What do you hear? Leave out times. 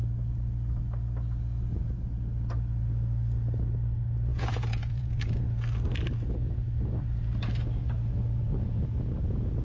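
Kubota KX057-4 excavator's diesel engine running steadily under hydraulic load while its Split Fire 4209 splitter wedge is driven through oak and cherry rounds.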